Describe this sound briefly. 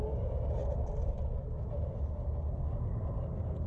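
Axial SCX10 II radio-controlled rock crawler's electric motor and gears whining.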